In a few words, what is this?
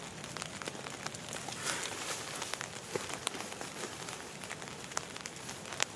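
rain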